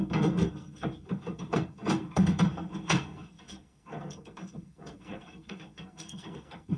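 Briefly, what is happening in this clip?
Plastic Lego bricks being handled, slid and pressed together: clicks, scrapes and rattles in several bursts with quiet gaps between.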